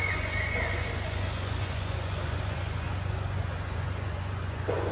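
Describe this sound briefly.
Outdoor insect ambience: a steady high insect drone.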